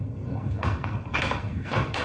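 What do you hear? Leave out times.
A plastic toy truck clicking and knocking on a tile floor as a cat nudges it along with its head: a run of irregular clicks and knocks.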